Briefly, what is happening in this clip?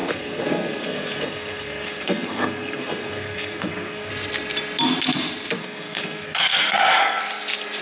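Machine-shop work on steel plates: metal parts and tools clinking and knocking at irregular intervals.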